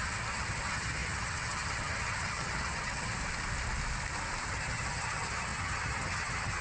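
Garden fountain jet splashing back into a pond: a steady hiss of falling water.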